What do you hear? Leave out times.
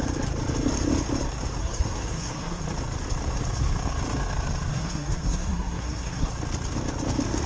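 Long range trials motorcycle engine running steadily at low revs as the bike is ridden along a trail.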